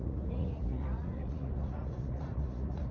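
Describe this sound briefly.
Steady road and engine rumble inside the cabin of a car driving along a highway, with short snatches of voice.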